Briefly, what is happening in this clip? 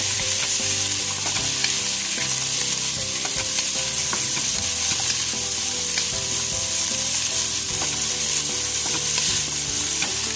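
Shredded chicken, sliced hot dog and carrots sizzling steadily as they sauté in butter in a nonstick pan, with a wooden spatula stirring through them.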